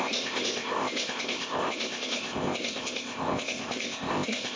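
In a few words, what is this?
passing train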